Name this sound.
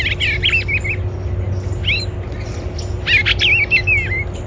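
songbird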